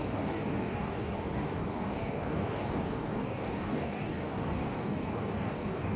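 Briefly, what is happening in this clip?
Steady rumble of a moving shopping-mall escalator, with a background of crowd chatter.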